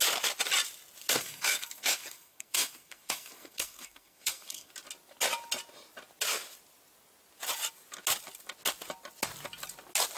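A snow shovel chopping and packing crusty snow blocks around the legs of a pole bipod, with irregular sharp crunches and knocks and a brief pause about two-thirds through.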